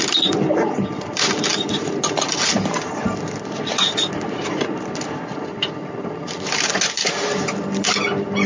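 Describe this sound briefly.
Hands handling glitter foam sheet petals.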